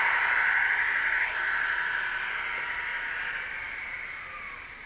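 Sound decoder in a Hornby Class 153 model DMU playing Howes diesel railcar sound through its small onboard speaker. It is loudest as the model passes close, then fades steadily as it runs away down the track.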